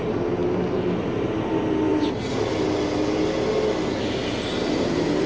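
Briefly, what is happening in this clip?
Heavy wrecker's diesel engine running to drive its hydraulic winches as it drags a backhoe out of the water, a steady drone whose pitch wavers with the load.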